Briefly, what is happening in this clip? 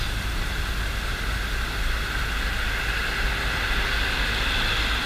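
Honda Dio scooter idling at a standstill, faint and steady, with a low engine rumble under an even hiss.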